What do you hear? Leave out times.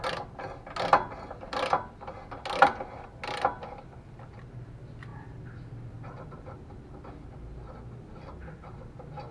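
Ratchet wrench clicking as it undoes the exhaust pipe bolts.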